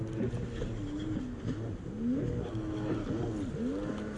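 Fishing reel whirring under load while a hooked fish is fought, its pitch sweeping up and down again and again as the line comes and goes, then steadier near the end. The hooked fish splashes at the surface about four seconds in.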